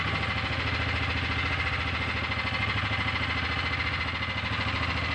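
A fishing boat's engine running steadily at a constant speed, with a fast, even beat.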